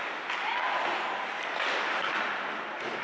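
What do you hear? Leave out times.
Ice hockey play in an arena: skates scraping the ice and sharp clacks of stick on puck.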